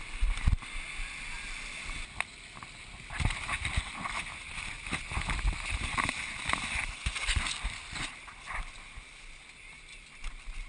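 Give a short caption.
Runners splashing and sloshing through muddy water on a wet plastic slide and a shallow mud pit, with irregular heavy thumps and knocks on the microphone throughout.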